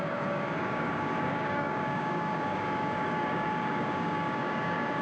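Atlas Copco rotary screw air compressors running, a steady machine drone with a constant high whine; the third unit has just been started and is running unloaded.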